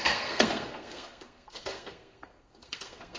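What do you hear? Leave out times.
Steel pry bars and hand tools clanking and scraping against a steel cart frame as they are set into its holders.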